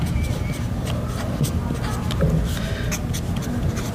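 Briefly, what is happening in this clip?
Felt-tip marker writing on paper: faint scratchy strokes and small taps as equations are written out.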